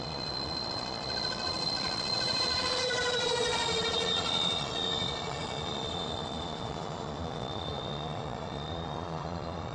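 Twin electric ducted fans of a radio-controlled model Learjet whining as it flies past. The high whine swells to its loudest about three and a half seconds in, drops slightly in pitch as the jet passes, then carries on more quietly.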